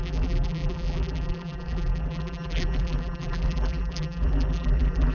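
Outdoor ambience: a steady low rumble with faint, short high chirps and ticks scattered through.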